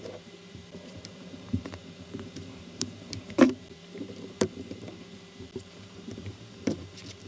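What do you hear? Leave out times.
Small plastic building bricks being handled and pressed together: irregular clicks and snaps of the pieces seating.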